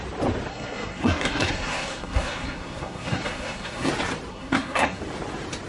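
Scattered light knocks and creaks from people moving about inside an empty railway carriage, the loudest knock about a second in.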